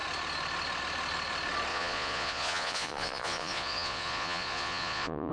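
Dodge Ram 2500 diesel pickup's Cummins inline-six engine running steadily as the truck creeps slowly onto a test rail, with a few faint clicks about two and a half seconds in.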